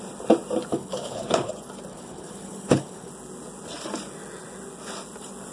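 Light handling noise as products are put down and picked up on a tabletop, with faint taps and one sharp knock about two and a half seconds in.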